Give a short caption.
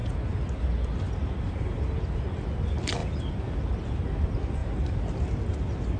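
Sharp clacks of honor guard drill.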